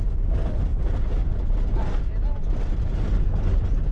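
A vehicle's steady low rumble, engine and tyres on a dirt track, heard from inside the cab.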